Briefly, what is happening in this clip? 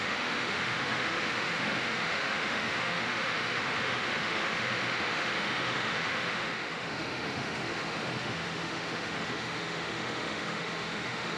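Passenger launch boat's engine running steadily underway, a low hum under a hiss of water and wind.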